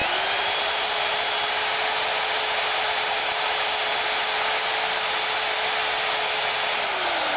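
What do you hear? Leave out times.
Corded electric drill boring into the steel frame of a walk-behind mower.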